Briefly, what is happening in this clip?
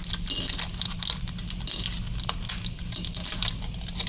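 Crinkling of a clear plastic and foil blister pack as chocolate balls are pushed out through the foil, with the candies clicking onto a ceramic plate.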